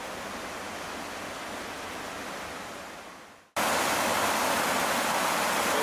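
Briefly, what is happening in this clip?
A steady soft hiss.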